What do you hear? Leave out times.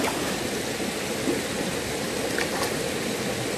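Stream water flowing steadily, an even rushing with a few faint clicks over it.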